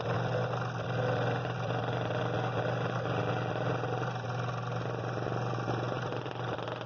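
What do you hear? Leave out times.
Scroll saw running steadily with a No. 7 Pegasus modified-geometry blade, cutting a bevelled ring out of a wooden disc with the table tilted to 22 degrees.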